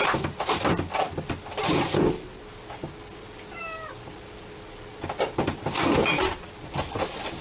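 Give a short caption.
A cat squeezing through a cat flap in a door, the flap knocking and rattling against the cat in several bursts, with the cat meowing.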